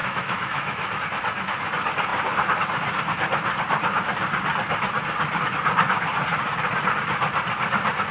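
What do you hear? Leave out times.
Two steam locomotives double-heading a passenger train, heard working from a distance: a steady rushing noise of exhaust and running gear, with no separate beats standing out.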